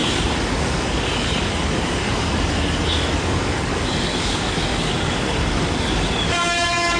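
A steady low rumble, with faint thin high tones coming and going, then a horn sounds once for under a second near the end.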